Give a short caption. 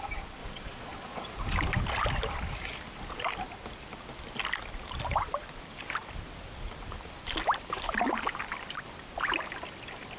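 Canoe being paddled on calm water: irregular swishes and splashes of paddle strokes, with a few dull low thumps.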